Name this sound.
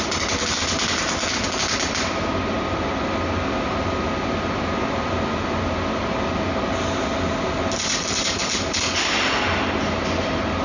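welding arc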